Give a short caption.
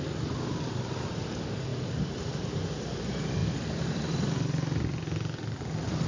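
Motorcycle engine running while riding along a road, with steady road and wind noise; the engine pitch shifts a little as speed changes.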